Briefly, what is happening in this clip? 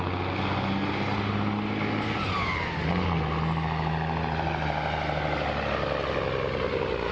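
Semi truck's diesel engine running hard under load as it pulls a weight-transfer sled.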